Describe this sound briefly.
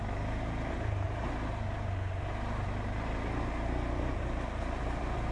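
KTM 390 Adventure's single-cylinder engine running steadily under light throttle while the bike rides a dirt trail, its pitch wavering a little, with tyre and chassis noise over it.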